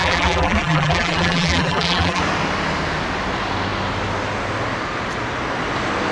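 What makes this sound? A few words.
traffic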